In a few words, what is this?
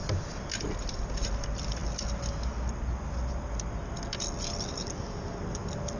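fishing reel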